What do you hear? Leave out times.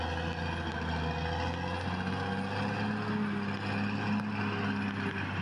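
Caterpillar D6R XL crawler bulldozer's diesel engine running hard and steady as it works.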